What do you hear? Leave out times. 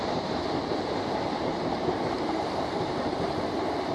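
Electric multiple-unit passenger train running past on the line: steady wheel-on-rail noise.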